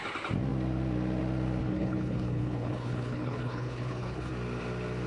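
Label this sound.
motorcycle engine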